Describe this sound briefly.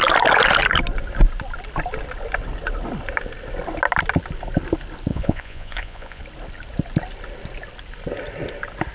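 Water sloshing and splashing around a GoPro's waterproof housing as it bobs at the surface and dips under.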